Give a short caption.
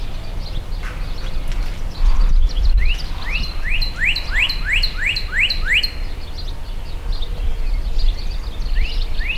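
Dawn birdsong.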